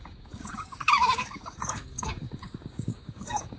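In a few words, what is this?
wild dog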